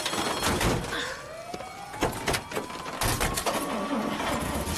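A van's sliding door slamming shut about a second in, followed by a few knocks as people settle inside, then the van's engine starting to run louder as it pulls away. A siren wails steadily underneath, its pitch slowly rising and falling.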